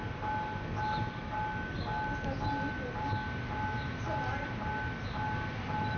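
Distant diesel locomotive approaching slowly, its engine a low rumble, with a steady high two-note tone sounding over it, the lower note breaking off about twice a second. Short bird chirps come and go.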